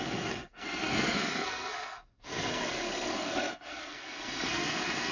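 Rhinoceros breathing: four long, hissing breaths in a row, each about a second and a half, with short gaps between.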